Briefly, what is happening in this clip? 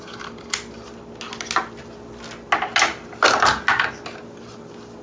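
Measuring cups and spoons clattering as they are handled and set down on a table: a scattering of short clicks and knocks.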